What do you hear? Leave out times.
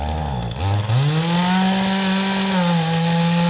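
Chainsaw running under load while cutting into a standing tree during felling.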